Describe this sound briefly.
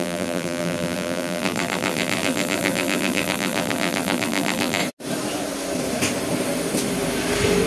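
Workshop noise.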